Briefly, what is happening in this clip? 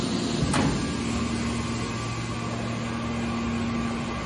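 Hydraulic scrap-iron baler's power unit running with a steady hum.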